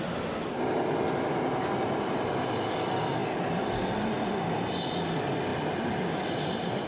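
Steady exhibition-hall noise of crowd chatter and radio-controlled scale model trucks driving, stepping up in level about half a second in.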